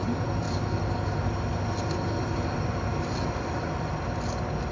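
Manual engine lathe running with its chuck spinning as the tool cuts a metal workpiece: a steady machine hum with a faint high whine and a few light high ticks.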